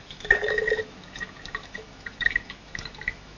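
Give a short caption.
Water ladled into a bamboo tube.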